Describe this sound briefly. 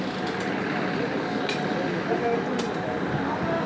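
Open-air ambience of voices and scattered sharp clicks.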